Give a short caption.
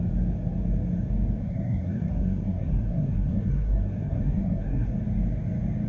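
Steady low rumble with no distinct events.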